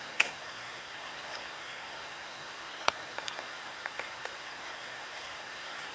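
Steady outdoor background hiss with a few short, sharp clicks: one about half a second in, a louder one about three seconds in, and a quick run of smaller ticks just after it.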